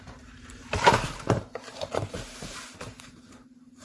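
Rustling and scraping of packaging as a laptop in a white protective sleeve is handled in its cardboard box: a cluster of short rustles about a second in, then smaller rustles and taps.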